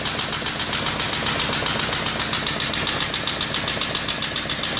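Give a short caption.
A pump runs steadily with a fast, even pulsing as it drives an 8-ton hydraulic ram pushing a keyway broach.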